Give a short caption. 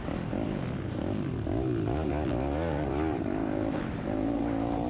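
Pit bike engine being ridden hard on a dirt track, its pitch climbing and dropping again and again as the rider revs through the gears and backs off for turns and jumps.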